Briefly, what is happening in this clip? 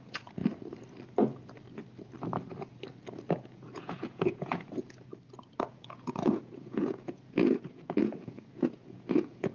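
Close-miked crunching and chewing of dry, chalk-like chunks.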